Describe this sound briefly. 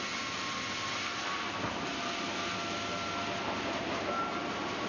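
StrojCAD D9 double-bladed circular sawmill running: a loud, steady machine din with several steady whining tones, as sawn boards are carried out on its roller conveyor.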